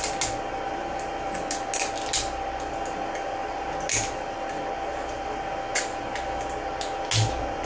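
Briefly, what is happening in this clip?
Small flush cutters snipping leftover plastic off a 3D-printed ball bearing part.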